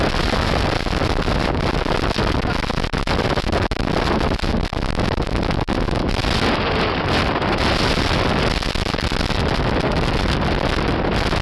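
Strong typhoon wind buffeting the microphone in a loud, steady rumble, mixed with heavy surf breaking on the beach; it eases briefly about six and a half seconds in.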